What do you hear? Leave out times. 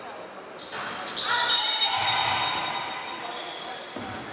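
Basketball bouncing on a wooden gym floor while players and spectators shout, in a large sports hall.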